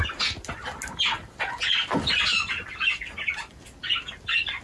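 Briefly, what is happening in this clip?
Young cockatiels scratching and pecking in sand strewn with seashells: irregular rustling of sand and small clicks of shells and beaks, on and off.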